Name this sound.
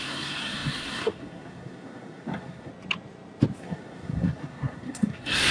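vape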